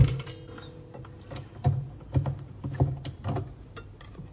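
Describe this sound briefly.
Wire whisk attachment of a KitchenAid stand mixer handled against its glass bowl.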